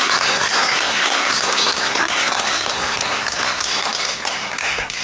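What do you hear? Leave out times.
Audience applauding.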